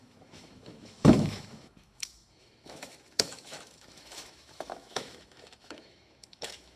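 Handling noise from a coiled, insulated copper line set being pulled off a mini split condenser on a wooden pallet. There is a heavy thump about a second in, then scattered knocks, clicks and rustling of plastic wrap.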